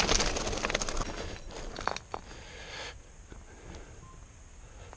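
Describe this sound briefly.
Scott Genius 720 Plus mountain bike riding down a rocky trail, tyres crunching over stones and the bike rattling, with many sharp clicks.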